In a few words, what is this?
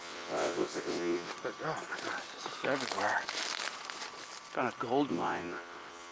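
footsteps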